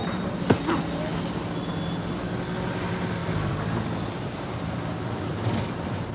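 A sharp thud of a kick at the very start and a second, lighter thump about half a second in, followed by a steady low drone of vehicle engines.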